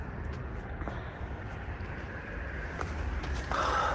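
Steady low rumble of road traffic, with a single sharp click about three seconds in.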